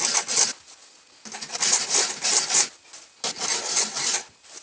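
Hand file rasping against the steel cutting teeth of a chainsaw chain while they are sharpened by hand. It comes in four bursts of quick strokes with short pauses between them.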